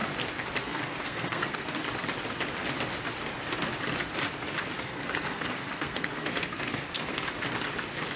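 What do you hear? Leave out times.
Steady heavy rain falling on a paved street and sidewalk, a dense even hiss with many close individual drop hits.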